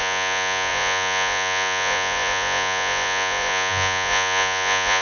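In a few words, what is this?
metal detector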